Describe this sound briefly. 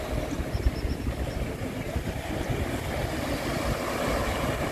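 Small waves washing onto a sandy beach, with wind buffeting the microphone in an uneven low rumble.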